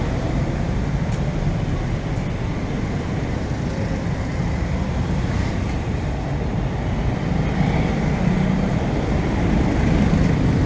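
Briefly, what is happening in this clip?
Busy street traffic.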